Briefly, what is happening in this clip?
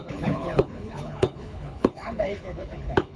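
Heavy meat cleaver chopping beef into cubes on a wooden log chopping block.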